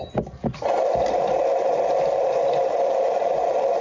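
A few handling knocks, then a small electric motor buzzing loud and steady from about a second in.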